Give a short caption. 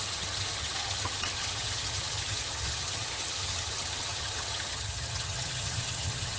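Bacon strips sizzling on a cast-iron griddle over a Coleman 425E camp stove.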